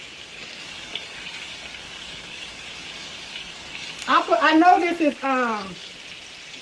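Sliced bell peppers and onions sizzling steadily in hot oil in a frying pan. A person's voice breaks in for about a second and a half, about two-thirds of the way through.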